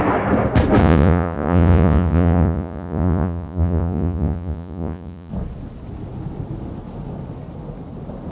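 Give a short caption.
Thunderstorm: steady rain with thunder rumbling.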